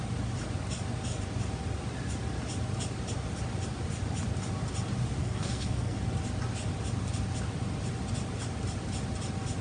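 Alcohol marker (Stampin' Blends) nib scratching over cardstock in short, quick colouring strokes, several a second and uneven, faint against a low steady hum.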